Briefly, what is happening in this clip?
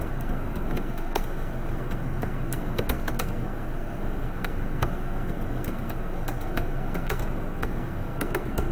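Typing on a computer keyboard: a sentence keyed in with irregular, quick key clicks over a steady low hum.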